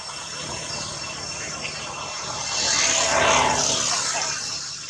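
A motor engine passing by, swelling to its loudest about three and a half seconds in and then fading away.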